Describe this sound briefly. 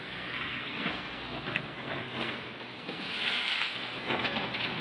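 Excavator's diesel engine running under load while its bucket strokes through the water to paddle the barge it stands on, with water churning and splashing.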